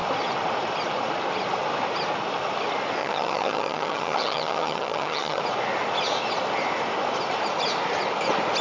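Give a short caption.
Shallow river water rushing steadily over rocks in small rapids.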